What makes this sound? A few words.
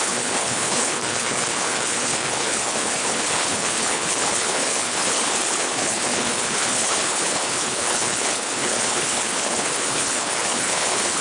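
ultrasonic cleaner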